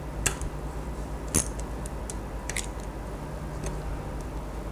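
Socket wrench on the 10 mm bolts of a Rotax engine's water pump housing: a few sharp metallic clicks about a second apart, as the retaining bolts are undone.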